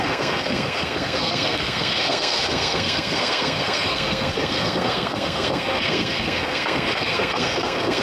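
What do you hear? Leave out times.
Diesel-hauled passenger train heard from an open carriage window on a curve: wheels clicking over rail joints.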